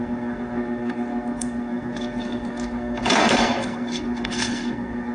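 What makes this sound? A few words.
fastener attaching machine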